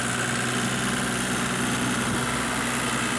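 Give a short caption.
Kubota compact tractor's diesel engine running steadily under load as it drags a leveling harrow through a flooded rice paddy, its pitch wavering slightly.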